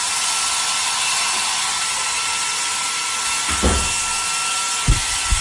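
A steady rushing, blowing noise with a faint steady whine. Several dull low thumps come in the second half.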